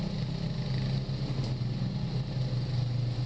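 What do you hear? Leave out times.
Side-by-side UTV's engine running steadily as it drives along a rough dirt trail.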